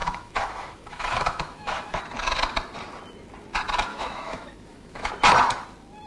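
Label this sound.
knocking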